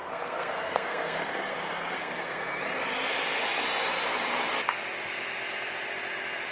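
Countertop blender switched on and running, puréeing Santarém beans with olive oil, onion and garlic into hummus. The motor spins up at the start, its pitch climbs about two and a half seconds in, and after a click about four and a half seconds in it runs on slightly quieter and steady.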